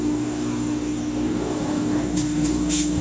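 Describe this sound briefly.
Steady hum of several constant tones from a 50 W CO2 laser engraver running a job, with its water cooling pump, air-assist compressor and exhaust fan all going.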